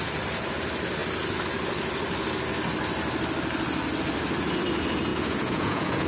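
A steady mechanical hum, like an engine running, under an even hiss; it grows slightly louder toward the end.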